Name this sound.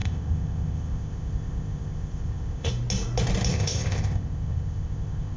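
spoon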